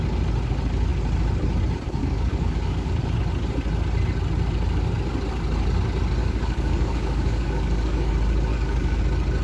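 Small fishing boat's engine running steadily with a low rumble.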